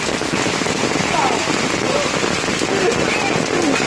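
Heavy rain pouring steadily onto shallow floodwater covering a street.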